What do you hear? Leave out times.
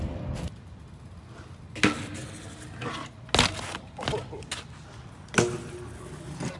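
BMX bikes riding a concrete ledge: tyres rolling on concrete and a series of sharp knocks as the wheels drop onto and off the ledge.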